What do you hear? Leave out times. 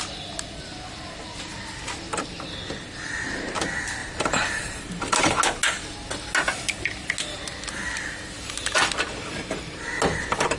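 Plastic clicks and knocks from a tail-lamp bulb socket and its wiring being handled and twisted into the rear light housing.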